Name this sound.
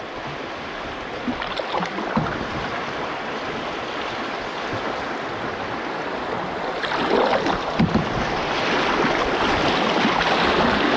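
river rapids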